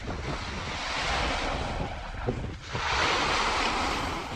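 Sea waves washing onto a beach, the surf swelling up and falling away twice, with wind buffeting the microphone.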